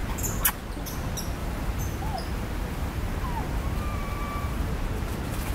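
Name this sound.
ambience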